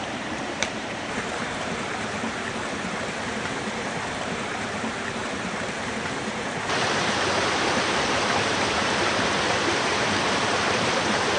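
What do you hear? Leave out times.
Stream water running steadily.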